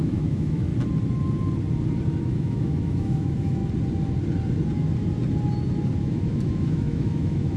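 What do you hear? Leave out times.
Steady low rumble of a jet airliner's engines and airflow heard inside the passenger cabin in flight.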